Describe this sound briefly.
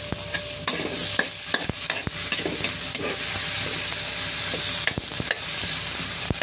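Sliced tomatoes and onions sizzling in hot oil in a wok, with a spatula stirring and scraping across the pan and making frequent short clicks and taps against it.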